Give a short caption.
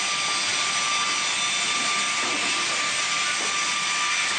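Four-blade multiple rip saw running with a steady high whine over a hiss, as a live-edge board is fed through and ripped.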